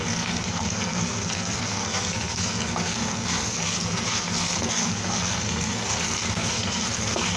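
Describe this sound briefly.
Marinated beef slices sizzling in a frying pan while a spatula stirs and scrapes them. The steady frying hiss carries scattered clicks of the spatula against the pan.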